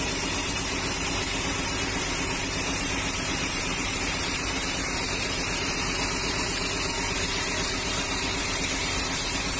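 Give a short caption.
Vertical band sawmill ripping rengas wood into boards. The blade hisses steadily through the timber over the hum of the machine's motor and drive.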